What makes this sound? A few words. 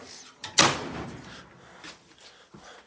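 car door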